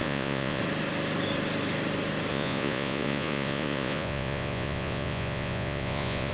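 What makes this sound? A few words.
background noise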